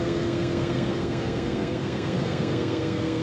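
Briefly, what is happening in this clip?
Aprilia Tuono V4 engine through an SC Project carbon slip-on exhaust, accelerating hard and shifting up through several gears in quick succession, the pitch climbing and dropping at each shift.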